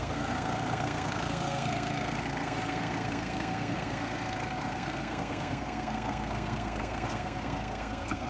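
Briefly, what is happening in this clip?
John Deere 5050E tractor's three-cylinder diesel engine running steadily under load, pulling a cassava planter through tilled soil.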